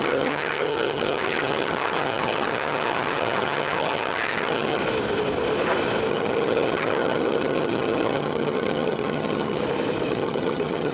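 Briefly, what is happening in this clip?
KTM two-stroke enduro motorcycle engine running hard under the rider, its pitch rising and falling with throttle and gear changes, over wind rush, with scattered knocks from the rough trail.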